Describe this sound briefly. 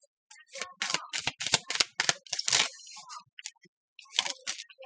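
A deck of tarot cards being shuffled by hand: quick runs of card snaps and flicks, broken by short pauses.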